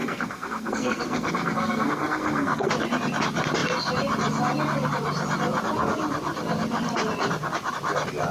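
Colored pencil shading back and forth on paper, a faint rapid scratching, with one sharp click about two and a half seconds in.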